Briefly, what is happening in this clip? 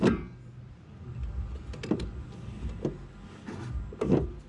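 Hand socket ratchet clicking as the nut on the sway bar end link is undone, with scattered metal knocks from the tool.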